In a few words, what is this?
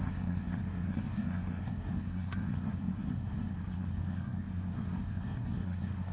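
boat engine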